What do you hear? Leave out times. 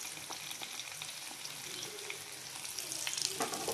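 Chopped onions sizzling as they sauté in hot oil in a clay pot, with a spoon scraping and stirring them.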